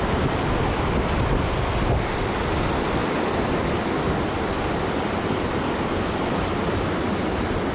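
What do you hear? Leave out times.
Mountain creek water rushing steadily.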